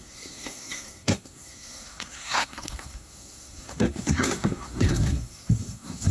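Hand handling a plastic ammo crate: a sharp click about a second in, then a run of irregular knocks and taps on the plastic lid from about four seconds in.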